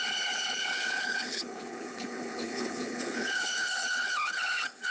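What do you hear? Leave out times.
Delta bandsaw with a DC-motor low-speed drive and a new metal-cutting blade, cutting into a wooden block.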